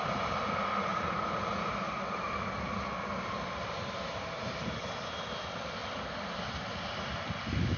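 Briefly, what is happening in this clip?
Jet aircraft engines.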